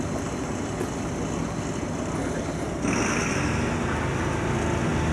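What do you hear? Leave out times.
Fire truck diesel engine running.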